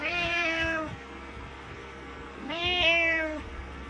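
Domestic cat giving two long meows about two seconds apart, the second slightly louder, each rising briefly and then held before trailing off. They are insistent meows of a cat trying to get its owner out of bed.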